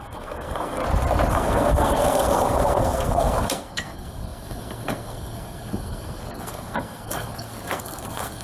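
Golf cart rolling over gravel toward the microphone, tyres crunching, then stopping about three and a half seconds in. After that a low steady hum, with footsteps crunching on gravel.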